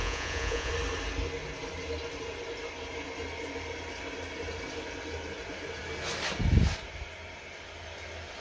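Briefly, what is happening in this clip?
American Standard tank-type toilet flushing.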